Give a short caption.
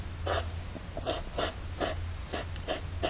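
European hedgehogs snorting during the courtship circling known as the hedgehog carousel.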